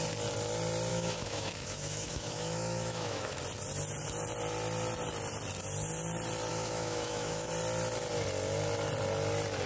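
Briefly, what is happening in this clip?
Backpack brush cutter's small petrol engine running at high speed while its blade cuts standing crop and grass.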